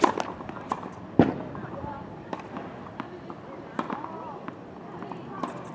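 Tennis serve: the racket strikes the ball with a sharp pop about a third of half a second in, then a second, louder thump about a second later. Lighter ball pops follow from around the courts, over faint distant voices.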